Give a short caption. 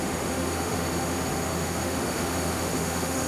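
Mazak Integrex dual-spindle CNC mill-turn machine running, with a steady high whine over the machine's constant hum.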